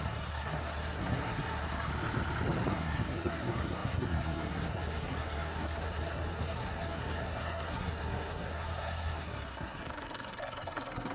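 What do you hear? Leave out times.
An engine idling.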